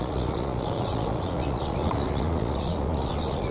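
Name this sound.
bird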